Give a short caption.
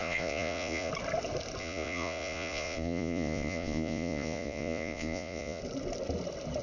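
Muffled underwater noise picked up through a camera housing, with the bubbling of scuba divers' exhaled breath.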